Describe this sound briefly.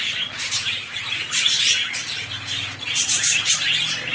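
Pet budgerigars chattering without a break: a dense stream of rapid chirps, warbles and squawks.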